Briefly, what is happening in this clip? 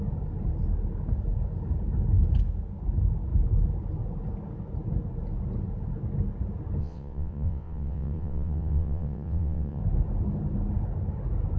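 Road and engine noise inside a moving car's cabin: a steady low rumble, with a few faint clicks now and then.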